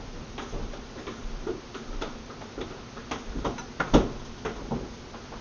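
Irregular light clicks and taps, with one sharper knock about three and a half seconds in: a small bird feeding on a seed-feeder tray, pecking at seed and shifting its feet.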